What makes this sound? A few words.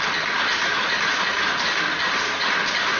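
clicking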